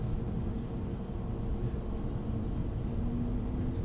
The sounds of a train between two stations